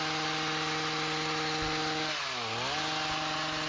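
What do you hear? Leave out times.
Gas two-stroke hedge trimmer cutting shrubs.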